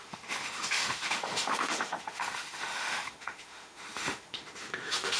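Large newsprint pages of a newspaper-style magazine rustling and crinkling as they are leafed through by hand, in a run of irregular soft rustles.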